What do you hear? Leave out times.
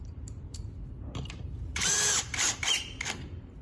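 Cordless drill-driver with a long screwdriver bit driving screws through a furniture leg's metal mounting plate, in five short bursts of the motor with a whine that bends in pitch. Small clicks and knocks of handling come between the bursts.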